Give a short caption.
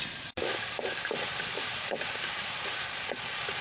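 Meat and vegetables stir-frying in a steel wok over a wood fire: steady sizzling, with a wooden spatula scraping and knocking against the pan over and over.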